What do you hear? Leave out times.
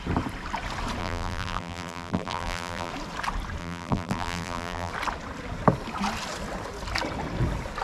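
Wooden paddle of a shikara dipping and pulling through calm lake water, with irregular splashes and water lapping against the wooden hull.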